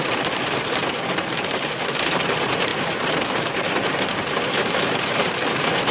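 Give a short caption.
Steady rain: an even hiss of many drops falling, with no let-up and no thunder.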